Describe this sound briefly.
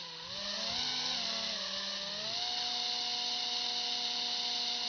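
Two quadcopter motors with propellers driving a small homemade RC airboat, whining loudly at steady speed.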